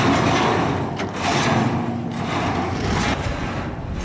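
Welded steel-bar cage frame scraping and grating as it is pushed and dragged over gravelly ground, in several long scrapes with short pauses between them.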